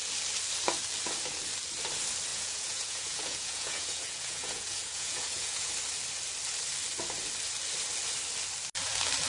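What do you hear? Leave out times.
Chopped onions cooking in a dry non-stick wok over medium heat, before any oil: a steady sizzle with light scrapes and taps from a spatula stirring them.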